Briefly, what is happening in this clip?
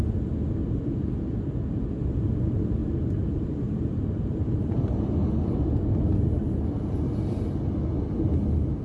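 Steady low rumble of tyre and engine noise inside a car's cabin while driving along a road.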